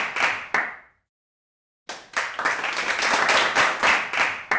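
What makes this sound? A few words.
applause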